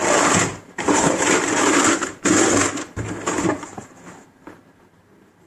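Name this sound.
tissue paper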